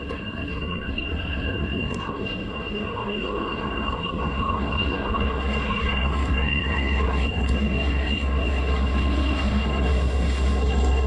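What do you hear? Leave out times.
Diesel freight locomotive running under power as it approaches and passes.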